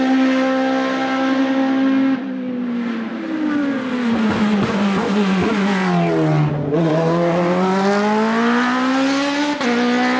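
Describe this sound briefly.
Suzuki Hayabusa inline-four motorcycle engine in a Gloria C8P racing prototype at high revs on a hillclimb. The revs hold.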